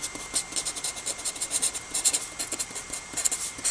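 A pen writing on paper by hand: a quick, irregular run of short scratchy strokes.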